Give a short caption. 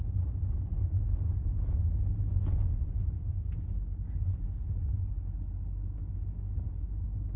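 Low, steady rumble of a car driving slowly over cobblestones, heard from inside the cabin.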